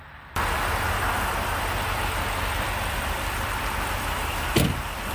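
Steady low rumble of an idling car engine close by, cutting in suddenly just under half a second in, with a single sharp knock about four and a half seconds in.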